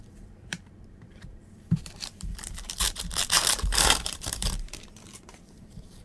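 Foil wrapper of a 2022 Panini Optic baseball card pack being torn open and crinkled by gloved hands: a dense crackling rustle from about one and a half seconds in until about four and a half seconds in, loudest near the middle. A few light ticks come before it.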